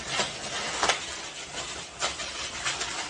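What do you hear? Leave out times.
Inflated latex modelling balloon being twisted and handled, giving short squeaks and rubbing as a bubble is twisted off.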